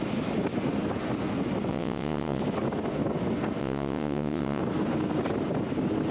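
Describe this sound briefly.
Loud wind rush on the microphone while riding a Honda CBR150R motorcycle, with the engine's single-cylinder hum faintly under it.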